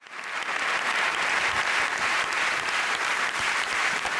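Large theatre audience applauding, a dense steady clatter of many hands clapping that cuts in abruptly just after the start.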